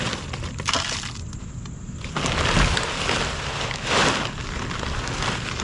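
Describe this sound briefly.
Small marble chips poured from a plastic bag as backfill around an in-ground landscape box, the stones rattling and the bag crinkling. It comes in several pours.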